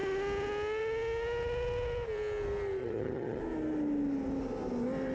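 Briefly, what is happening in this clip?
Winged A-Class sprint car's engine heard from inside the cockpit at racing speed. Its pitch climbs along each straight.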